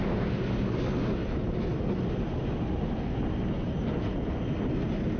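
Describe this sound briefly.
Wind buffeting the microphone over the steady rolling rumble of a Wiegand coaster kart running on its rails, with occasional rattles.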